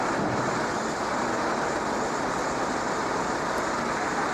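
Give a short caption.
Steady rush of road traffic noise.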